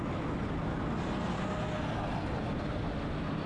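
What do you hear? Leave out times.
Wind rushing over the microphone of a moving motorcycle, mixed with its engine running and the traffic around it: a loud, steady rumble.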